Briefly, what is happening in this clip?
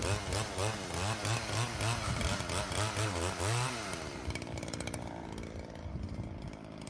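Modified Poulan 2150 Woodsman two-stroke chainsaw running.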